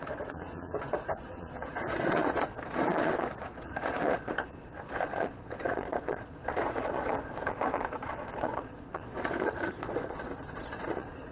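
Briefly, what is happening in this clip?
Heavy steel chain being handled and rearranged on a plywood board.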